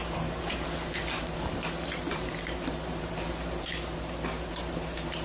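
Close-up eating sounds: a person chewing, with soft, irregular wet mouth clicks, the sharpest about four seconds in, over a faint steady hum.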